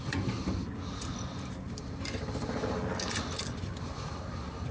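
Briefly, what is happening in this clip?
Small metal clicks and handling noise as a replacement gas valve is turned by hand onto a threaded gas pipe.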